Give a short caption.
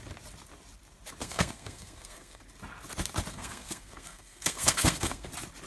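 A rooster flapping his wings in several short, noisy bursts as he balances on a swaying swing bar.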